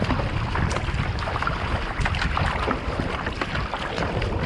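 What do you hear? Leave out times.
Water splashing and sloshing against the bow of a Fenn Bluefin-S surfski moving through choppy water, with wind on the deck-mounted action camera's microphone.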